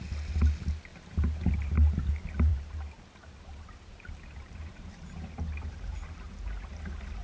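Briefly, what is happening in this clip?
Small waves slapping and lapping against the hull of a kayak sailing slowly in light wind.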